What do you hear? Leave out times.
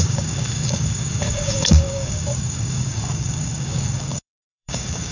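Outdoor ambience of a steady high-pitched insect drone over a low steady rumble, broken by a few sharp clicks.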